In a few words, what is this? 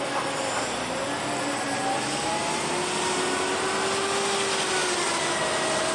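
combine harvester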